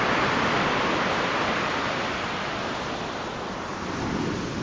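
Steady rushing wash of ocean surf, swelling slightly near the end.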